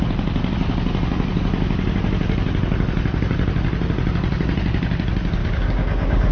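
A boat's engine running steadily under way, a low even throb heard from on board, getting louder about five and a half seconds in.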